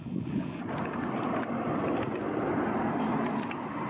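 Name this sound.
vehicle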